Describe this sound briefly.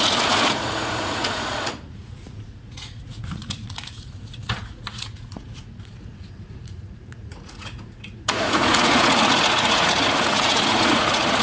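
Toshiba IBS 200 banknote counting machine running, feeding and counting a stack of notes with a steady whirr.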